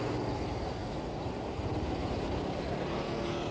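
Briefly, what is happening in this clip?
Motorcycle engine of a tricycle running steadily on the move, heard from the sidecar.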